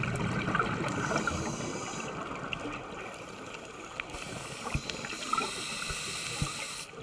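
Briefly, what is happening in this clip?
A scuba diver breathing underwater through a regulator.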